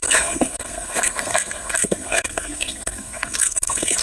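A person chewing a mouthful of rice and curry eaten by hand: irregular soft clicks and mouth sounds, several a second.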